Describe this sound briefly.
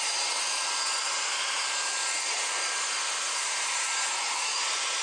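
Heat gun switched on and blowing steadily, its fan whine rising as it spins up, used to warm the scooter tyre's rubber and soften it.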